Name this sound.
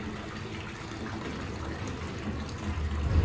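water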